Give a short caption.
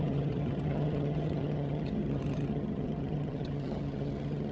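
Suzuki Alto Turbo RS's small three-cylinder turbo engine idling steadily with the car at a standstill, heard from inside the cabin.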